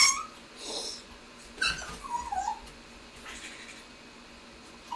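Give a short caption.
A girl's high-pitched, wordless squealing and whining vocal noises, animal-like.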